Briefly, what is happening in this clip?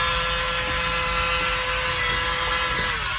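Small electric mini blower running with a steady whine.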